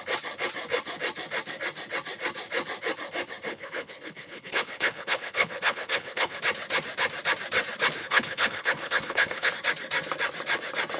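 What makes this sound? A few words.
wood rasp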